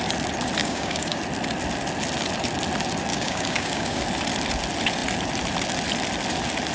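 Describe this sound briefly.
Egg and sausages frying in oil in an iron frying pan over a cartridge gas stove.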